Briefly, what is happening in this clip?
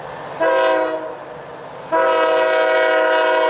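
Multi-chime air horn of a rebuilt CSX SD70-series diesel locomotive sounding a steady chord.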